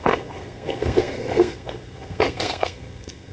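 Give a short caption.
A few faint, scattered crinkles and small clicks of candy being handled in and taken out of a cardboard shoebox.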